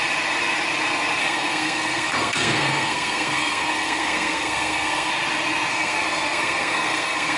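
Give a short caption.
Steady hum of a large diesel engine's electric lube oil priming pump running, with sharp metallic clanks.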